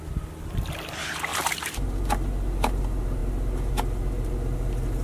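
Water lapping and splashing in river shallows. A couple of seconds in, a Jeep's engine starts a steady low hum heard inside the cabin, with three sharp clicks as the terrain-select knob is turned.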